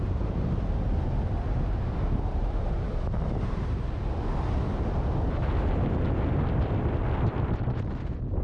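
Strong wind buffeting the microphone: a steady, loud rumbling hiss that thins out near the end.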